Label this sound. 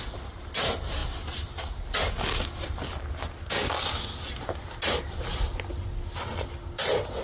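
shovel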